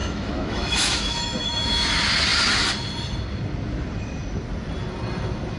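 Freight train of diesel locomotives and covered hoppers running across a steel trestle, a steady low rumble with thin, high wheel squeal. About half a second in, a harsh hissing noise rises over it for about two seconds.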